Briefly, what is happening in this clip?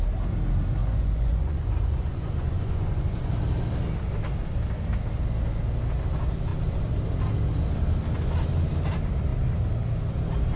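Kenworth T680 semi truck on the road, heard from inside the cab: a steady low engine and road drone whose pitch drifts a little up and down, with a few short sharp clicks.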